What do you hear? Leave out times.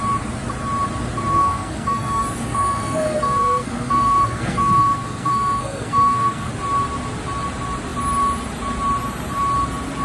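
Front-loader garbage truck backing up, its reversing alarm giving a steady series of high beeps over the running engine.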